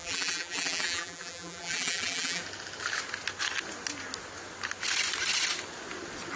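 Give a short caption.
Footsteps over grass in a steady rhythm.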